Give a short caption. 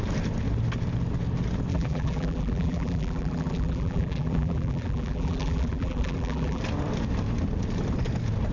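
Truck's engine and tyres running on a rough, muddy dirt road, heard inside the cab: a steady low engine hum under road noise, with frequent short knocks and rattles.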